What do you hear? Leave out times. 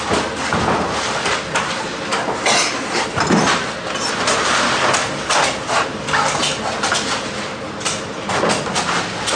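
Irregular sharp knocks and chops of a knife on coconuts, amid market bustle and some voices.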